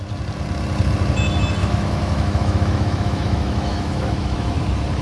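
Town street ambience fading in: a steady low rumble of traffic with a faint steady hum, murmur of voices, and a brief high chirp about one and a half seconds in.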